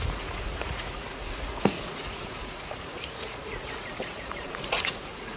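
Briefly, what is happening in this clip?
A ladle stirring through thick pork gravy in a cooking pot.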